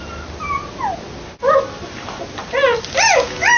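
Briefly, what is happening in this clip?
Newborn Wetterhoun puppies, a few hours old, squeaking as they nurse.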